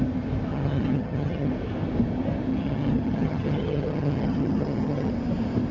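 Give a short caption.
Intercity passenger coaches rolling past on the track beside the platform, a steady rumble of wheels on rails.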